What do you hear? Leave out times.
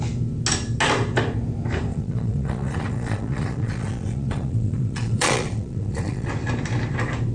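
Hand-tool work on a motorcycle's tail subframe: a T-handle Allen wrench turning bolts, with scattered metal clicks and clinks over a steady low hum.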